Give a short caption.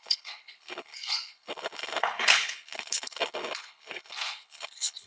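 Small metal parts being handled on a workbench: a run of irregular clinks, rattles and scrapes.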